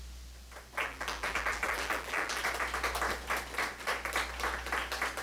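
Congregation applauding, starting about a second in and carrying on steadily.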